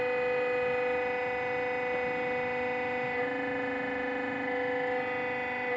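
Hydraulic power unit of a brick-making press running, its pump giving a loud, steady whine whose tone shifts briefly a couple of times as the cylinders work.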